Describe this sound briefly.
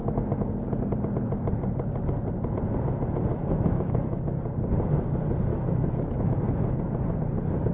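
Classic Lambretta scooter's two-stroke single-cylinder engine running steadily under way, heard from on board with a rapid exhaust rattle.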